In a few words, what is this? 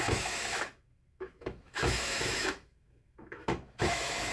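power drill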